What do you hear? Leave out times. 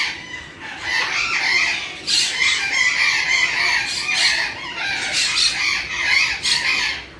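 A flock of parrots in an aviary screeching and squawking, many harsh calls overlapping.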